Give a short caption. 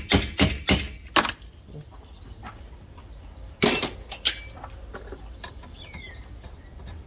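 Clicks and knocks of a car's plastic windscreen cowl panel and its clips being worked loose by hand, in short clusters.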